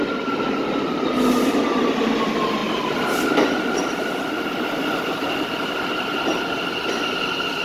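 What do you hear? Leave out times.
An R179 subway train pulling into the station and slowing to a stop, with the steady rumble of its cars passing.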